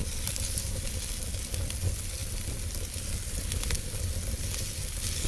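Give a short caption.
Wood logs burning in a fireplace: a steady hiss and low rumble, with sharp crackles and pops scattered throughout.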